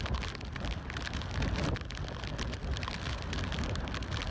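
Hurricane rain and wind: a loud, steady rush of heavy rain with constant fine crackle, over a low rumble of wind buffeting the microphone.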